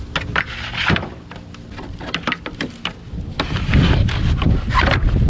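Knocks and clicks of plastic bagger parts being handled and fitted onto a riding mower's double bagger, followed by a low rumbling noise from about three and a half seconds in.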